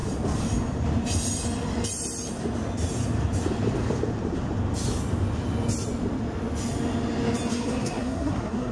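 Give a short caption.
A long freight train rolling steadily past at close range: continuous rumble and clatter of the cars' wheels on the rails, with repeated sharp clicks and some wheel squeal.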